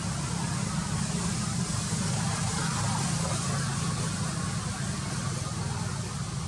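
A steady low mechanical hum, like an engine running, with an even hiss over it.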